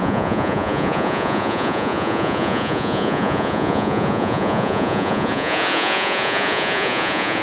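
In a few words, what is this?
car engine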